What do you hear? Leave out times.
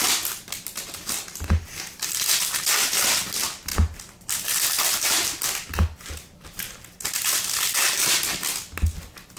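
Foil trading-card pack wrappers (Bowman Chrome hobby packs) being torn open and crinkled by hand, one pack after another.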